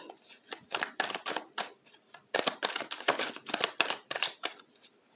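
A deck of tarot cards being shuffled by hand: a quick, irregular run of soft card flicks and slaps that eases off near the end.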